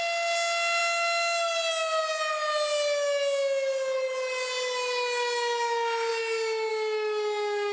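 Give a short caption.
Darley STH-10 electromechanical tornado siren sounding a short alert test.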